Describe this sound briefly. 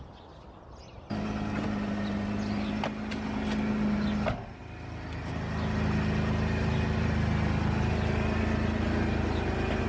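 1982 Mack R-series truck's diesel engine idling loudly and steadily on jumper leads, after it has sat unused for a while.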